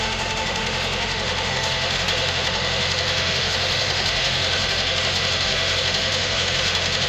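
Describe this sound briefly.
Skid steer loader's engine running steadily while the machine lifts and sets a farm implement onto a trailer.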